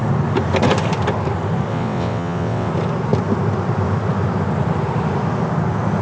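Steady hum of honeybees around an opened hive, with a brief clatter of knocks about half a second in as a plastic hive box is handled and set down.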